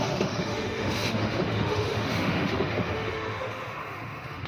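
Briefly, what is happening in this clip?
Diesel multiple unit passing close by.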